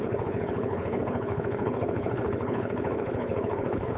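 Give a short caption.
An engine running steadily at an even pitch, with three very brief dropouts.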